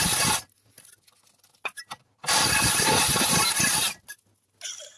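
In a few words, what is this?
aerosol can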